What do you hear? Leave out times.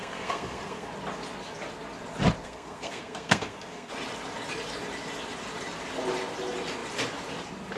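Liquid poured and sloshing into a pot, with scattered clinks and knocks of metal pots and utensils over a steady kitchen hum.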